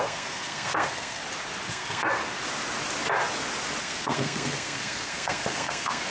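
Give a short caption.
Kitchen knife peeling raw potatoes by hand.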